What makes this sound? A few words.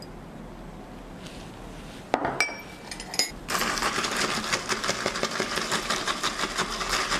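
ice stirring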